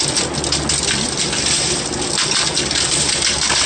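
Sheet of aluminium foil crinkling and crackling as it is folded over and crimped shut by hand, in uneven surges.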